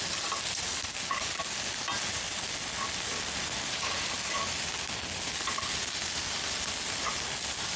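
Pork pieces sizzling on a charcoal kettle grill: a steady hiss with scattered sharp pops and clicks, while metal tongs turn the meat on the grate.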